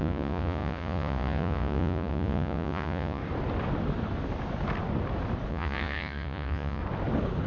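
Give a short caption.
Wind buffeting the microphone while skiing downhill, with the skis hissing and scraping over groomed snow.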